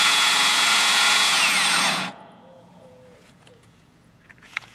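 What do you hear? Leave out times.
High-speed rotary tool with a diamond-tipped cutoff wheel grinding a slit into the stainless steel hex shell of a GasGuard locking cap on a refrigerant service valve.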